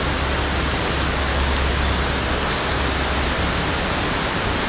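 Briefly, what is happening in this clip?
Heavy downpour: a loud, steady hiss of rain pouring onto the street, cars and trees.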